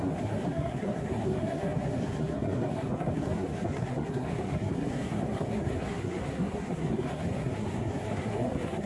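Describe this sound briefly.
Outboard motor of a chaldonka, a long wooden river boat, running steadily at cruising speed, with wind buffeting the microphone.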